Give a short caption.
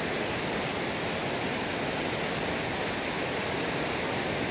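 The Rhine Falls, a large river waterfall, giving off a steady rush of falling and churning water.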